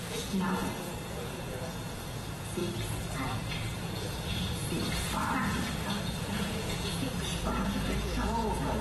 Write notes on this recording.
Jetzt Kunst 2011, Projekt maboart zum abtröchne, eine Klangcollage als Nachklang an den Sommer